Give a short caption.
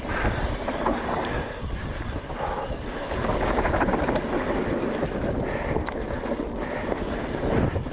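Mountain bike riding on a dirt singletrack: wind buffeting the camera microphone over the rumble of tyres on the trail, with frequent clicks and rattles from the bike over bumps.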